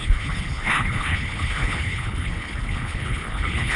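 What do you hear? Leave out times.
Wind rumbling on the microphone over choppy water lapping and splashing against a boat hull.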